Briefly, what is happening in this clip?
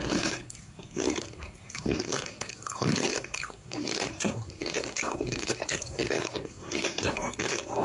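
Sweets being crunched and chewed with the mouth right at the microphone, ASMR-style: many irregular, close crunches and wet chewing clicks.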